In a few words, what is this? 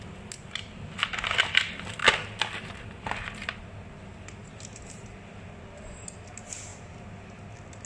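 crab shell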